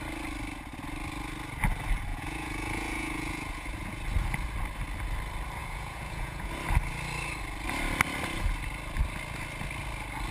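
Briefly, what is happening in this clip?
Off-road dirt bike engine running as it is ridden along a rough woods trail, the throttle rising and falling. Frequent short knocks and clatter come from the bike jolting over the rough ground.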